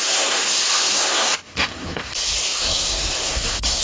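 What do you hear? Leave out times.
Steady hiss of a siphon-feed sandblasting blowgun: compressed air drawing play sand up from a bucket and blasting rust and old paint off a steel spoke wheel.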